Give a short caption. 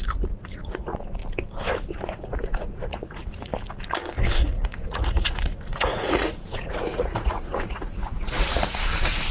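Close-miked eating sounds: repeated bites, wet chewing and crunches, with gloved hands handling sauced food.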